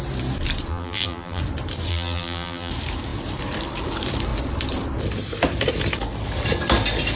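Wet black mulberries scooped by hand out of a bowl of water, with dripping and squishing, then dropped into a stainless steel pot with a few light knocks, the sharpest about six and a half seconds in.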